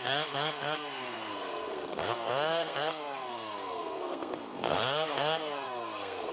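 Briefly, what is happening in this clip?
Freshly ported Stihl 031 AV two-stroke chainsaw running and revved up and down again and again.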